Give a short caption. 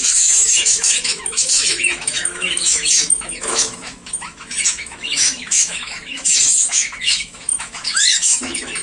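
Pet cockatiels making a run of short, scratchy, hissing calls and clicks.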